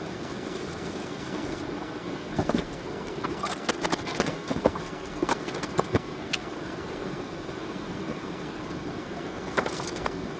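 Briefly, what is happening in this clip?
A steady mechanical hum, with scattered knocks and clicks of things being handled and set down on a wooden counter.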